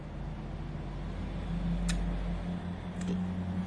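A steady low machine hum, growing a little stronger about halfway through, with two short clicks about two and three seconds in.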